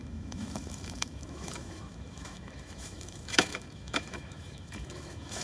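Footsteps crunching through dry leaf litter and twigs as someone pushes through brush, with a few sharp snaps of twigs. The loudest is a crack a little past the middle, and a branch swishes past near the end.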